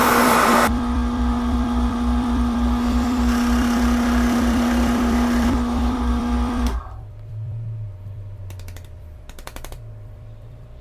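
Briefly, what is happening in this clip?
Plywood discs being turned round with a chisel on an electric motor's spinning shaft used as a lathe.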